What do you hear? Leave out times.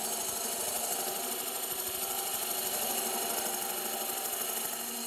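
Spindle gouge cutting into the spinning end grain of a wooden canister blank on a wood lathe, hollowing it out: a steady cutting noise with a few steady tones from the spinning work.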